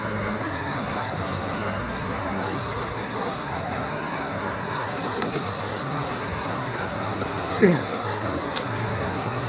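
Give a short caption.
Crickets chirring steadily, a high continuous trill.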